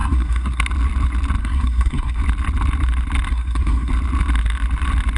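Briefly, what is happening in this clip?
Wind rumbling on the microphone of a bicycle-mounted camera, with the rattle and crunch of mountain bike tyres rolling over a loose gravel road.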